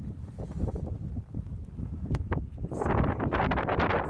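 Blizzard wind buffeting a phone microphone in a constant low rumble, with a couple of sharp clicks. A louder gusting rush builds about three seconds in.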